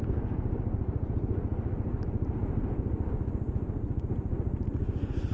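Steady rumble of a motorcycle on the move: wind rushing over the rider's microphone together with engine and road noise.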